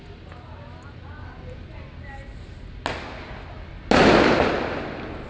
Ln., Xinxing Rd., Beitou Dist., Taipei City - Firework
Firework, Binaural recordings, Sony PCM D50 + Soundman OKM II